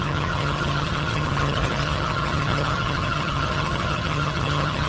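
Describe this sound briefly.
Skid steer engine running steadily at working throttle, driving a hydraulic sickle bar mower that chatters as it cuts through overhanging branches.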